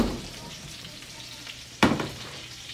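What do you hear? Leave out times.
Filet mignon steaks sizzling and crackling in butter in a hot cast iron pan just out of a 450°F oven.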